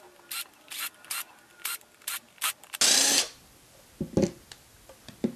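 Cordless impact driver run in a series of short bursts, about two a second, backing screws out of a plastic 12 V water pump housing, then one longer burst about three seconds in. A few light clicks of handling follow near the end.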